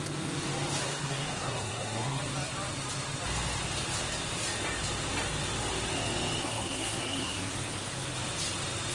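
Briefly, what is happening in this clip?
Busy bakery noise.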